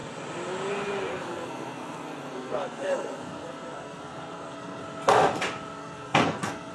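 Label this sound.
hammer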